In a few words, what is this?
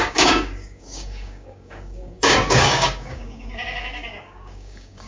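sheep or goat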